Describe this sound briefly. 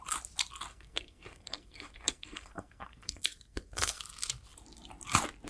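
Close-miked chewing and crunching of flaky kouign-amann pastry: crisp layers crackle through the mouthful, with several louder bites along the way.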